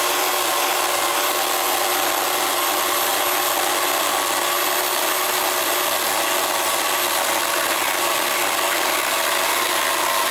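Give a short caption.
Craftsman electric chainsaw running steadily as it cuts through a tree stump.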